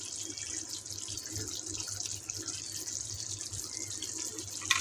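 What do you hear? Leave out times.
Chicken curry simmering and sizzling in a nonstick pan, a steady hiss, with a few sharp clicks of a slotted metal spatula against the pan.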